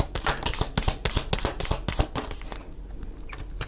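A deck of oracle cards being shuffled and handled by hand: a quick run of sharp card flicks and clicks that thins out nearly three seconds in, followed by a few quieter taps as a card is picked up.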